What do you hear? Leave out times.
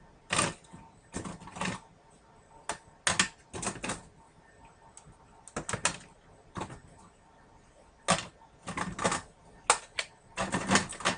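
Hard plastic craft supplies, ink pads among them, being rummaged through and knocked together in irregular bursts of clicks and clatter.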